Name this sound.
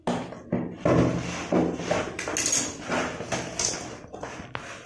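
scissors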